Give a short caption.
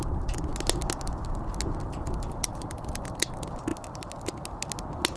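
Small fire burning, a steady low rush with frequent sharp crackles and pops.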